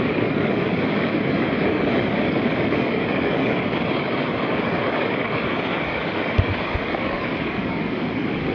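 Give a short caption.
Heavy shorebreak surf from a large south swell crashing and washing up the sand, a continuous loud rush of water.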